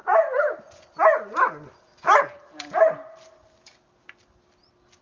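German Shepherd dog barking, about five barks in quick succession over roughly three seconds, then stopping.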